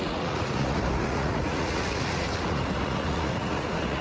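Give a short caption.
Steady, loud rush of wind on the microphone mixed with surf.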